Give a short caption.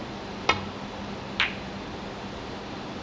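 A snooker shot.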